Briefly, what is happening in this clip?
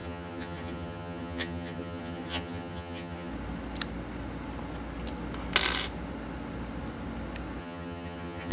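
Bent bobby pins picking a brass Master padlock: scattered small metallic clicks as the pins work the keyway.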